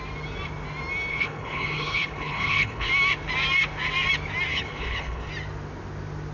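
Peregrine falcon giving its warning call: a rapid run of harsh, repeated notes that grows louder to a peak about four seconds in, then fades away.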